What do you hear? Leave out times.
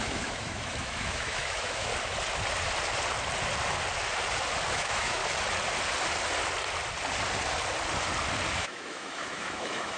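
Wind buffeting the microphone over the wash of small waves lapping at a grassy shoreline.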